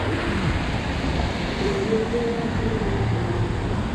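Street traffic at an intersection: cars driving past on wet pavement, with a steady hiss of tyres on the wet road over a low rumble of wind on the microphone.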